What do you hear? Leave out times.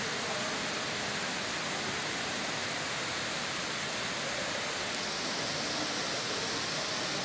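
Steady rush of running water echoing in a cave, broken by two brief dropouts.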